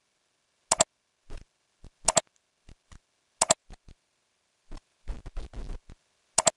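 Computer mouse clicking: four sharp clicks, each a quick press-and-release pair, spaced a second or more apart.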